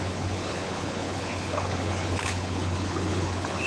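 Steady low hum with faint scattered chirps, and one sharp click about two and a half seconds in.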